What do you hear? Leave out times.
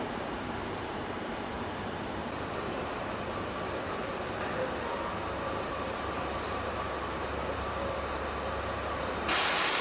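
Passenger train coaches rolling slowly along a station platform with a steady rumble of wheels on rails.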